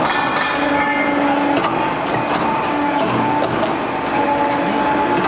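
Hydraulic crimping machine working a corrugated metal roofing sheet: a steady mechanical clatter of irregular knocks and clicks, with a pitched hum that comes and goes.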